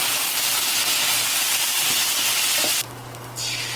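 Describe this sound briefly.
Green onion, shiitake mushroom and fish cake strips sizzling in a nonstick frying pan while a wooden spatula stirs them, with a few taps of the spatula against the pan.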